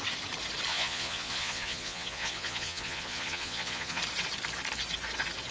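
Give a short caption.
Fish pieces sizzling as they fry in oil in a wok, a steady hiss with scattered crackles and pops.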